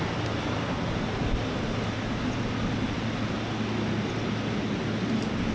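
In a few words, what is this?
jet engine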